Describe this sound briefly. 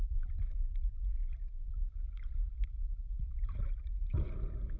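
Muffled underwater sound picked up inside a GoPro Hero4's waterproof housing: a steady low rumble of moving water, with a few sharp knocks and gurgles.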